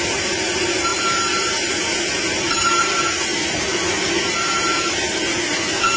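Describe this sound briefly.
Band saw resawing a wooden plank into thin boards: the blade runs steadily through the wood in one long, even cut.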